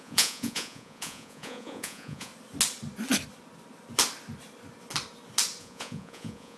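Hand claps and slaps, sharp and irregular, about a dozen spread over several seconds, with a faint voice murmuring between them.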